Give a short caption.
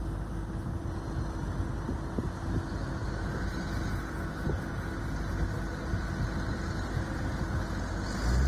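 Case IH 7120 Magnum tractor's six-cylinder turbo diesel engine running as the tractor drives away, its steady hum fading with distance.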